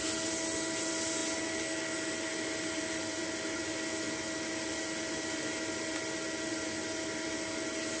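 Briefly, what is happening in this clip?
A vacuum cleaner runs with a steady motor whine as its hose and crevice tool suck fluff out of a vacuum cleaner head.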